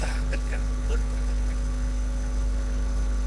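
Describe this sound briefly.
Loud, steady electrical hum with a stack of buzzing overtones, typical of mains hum picked up by a recording or sound system.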